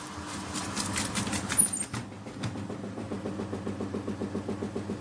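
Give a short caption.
Front-loading washing machine drum turning wet laundry, its motor humming with a steady rhythmic pulse.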